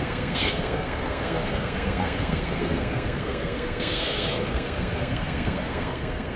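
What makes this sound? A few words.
train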